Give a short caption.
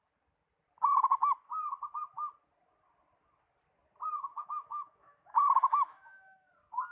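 Zebra dove (perkutut) cooing.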